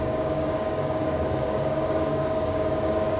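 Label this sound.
elevator pump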